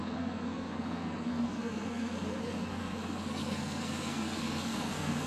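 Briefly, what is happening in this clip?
Megabus coach running as it pulls away.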